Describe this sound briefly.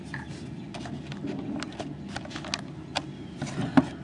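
Scattered small clicks and taps as a brass Schlage Everest lock cylinder and metal picking tools are handled on a work mat.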